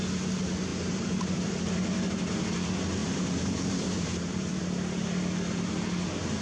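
Steady background noise with a continuous low hum, like a distant motor, and no clear monkey calls.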